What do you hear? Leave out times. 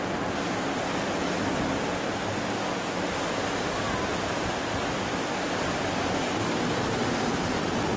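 Caribbean Sea surf breaking and washing onto the shore: a steady rushing of large breakers and foam.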